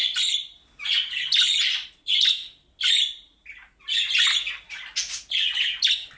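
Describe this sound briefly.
Budgerigar chirping and chattering.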